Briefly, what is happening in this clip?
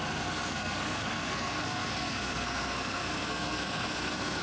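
Chevrolet 350 small-block V8 in a 1963 Chevy C-10 chassis running steadily on its headers and temporary exhaust, freshly started after sitting about four months.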